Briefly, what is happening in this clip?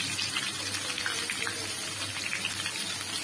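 Garlic, green chillies and butter sizzling and crackling in hot mustard oil in a wok: a tadka for dal being fried.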